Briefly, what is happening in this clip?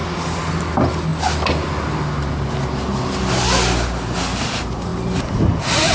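A large fireproofing membrane sheet rustling and crackling as it is unrolled and handled.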